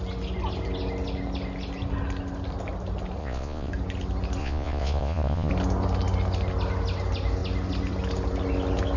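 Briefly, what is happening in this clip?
Ducks dabbling with their bills in a shallow muddy puddle: a continual run of small wet clicks and splashes, with small birds chirping in the background and a steady low hum underneath.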